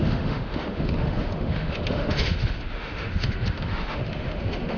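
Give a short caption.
Wind buffeting the microphone over a steady rough rumble and crackle of tyres on a trail, with scattered knocks and rattles, as from a mountain bike being ridden over uneven ground.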